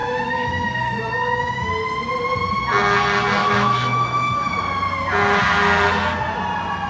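Fire truck siren wailing, slowly rising in pitch and then easing back down. Two loud horn blasts, each about a second long, sound over it about halfway through.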